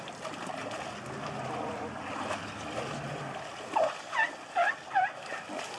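River water sloshing and splashing as a baby Asian elephant plays in the shallows. Four short calls that rise in pitch stand out between about three and a half and five seconds in.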